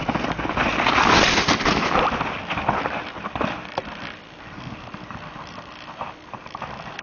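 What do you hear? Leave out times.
Mountain bike riding past over snow and leaf-littered ground.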